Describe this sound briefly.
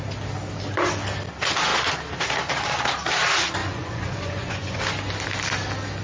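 Paper takeaway bag rustling and crinkling in short, sharp bursts as it is opened and rummaged through, with a plastic packet crinkling as it is pulled out.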